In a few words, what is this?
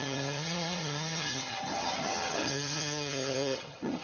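motorcycle engine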